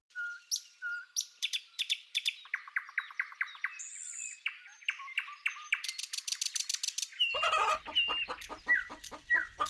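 Birds chirping in quick repeated notes and short trills; about seven and a half seconds in, a fuller run of rapid, lower calls joins in.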